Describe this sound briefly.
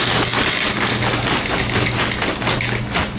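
Bran flakes and crunchy clusters pouring from a plastic cereal-box liner bag into a bowl.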